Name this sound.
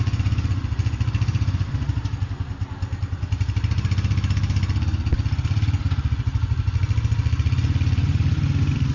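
motorcycle engine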